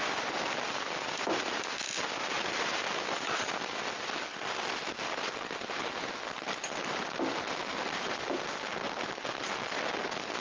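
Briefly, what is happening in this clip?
Handling noise from a Henry Big Boy .44 Magnum lever-action rifle being worked close to the microphone.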